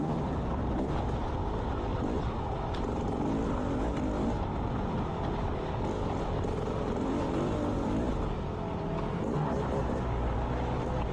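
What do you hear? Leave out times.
Enduro motorcycle engine being ridden hard, its revs rising and falling again and again with the throttle, loud throughout.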